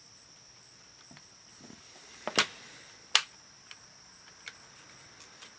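Small plastic clicks and ticks as the mini cassette player's plastic case is handled and pressed together: two sharp clicks about two and a half seconds in, then a few lighter ticks. A faint steady high-pitched tone runs underneath.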